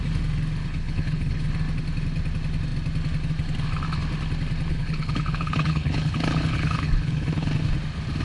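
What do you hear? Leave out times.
Dirt bike engines running at idle at close range, a steady drone, with now and then a short clatter.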